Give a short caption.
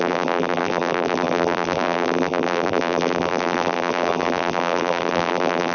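A car driving.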